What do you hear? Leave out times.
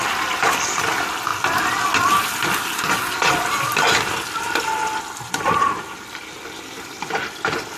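Adobong sitaw (green beans and pork in sauce) sizzling in a square copper-coloured nonstick pan while a plastic spatula stirs it, with occasional sharp taps and scrapes of the spatula against the pan.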